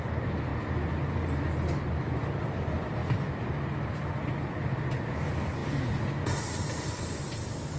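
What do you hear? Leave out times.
GAZelle minibus engine idling at a stop, heard from inside the cabin as a steady low rumble.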